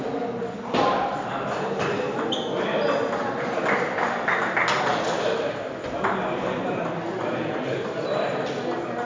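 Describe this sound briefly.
Table tennis balls clicking irregularly off paddles and tables from several games at once, under the chatter of voices around a busy hall.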